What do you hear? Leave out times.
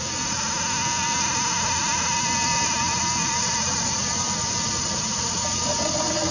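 Crickets trilling steadily in a high band.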